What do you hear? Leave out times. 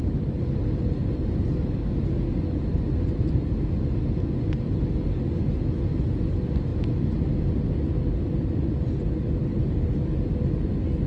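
Steady cabin noise of an Airbus A320 descending on approach for landing: the low rush of airflow and engines, with a thin steady hum above it.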